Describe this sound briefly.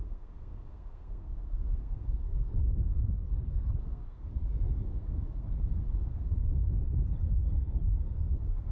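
Wind buffeting the microphone.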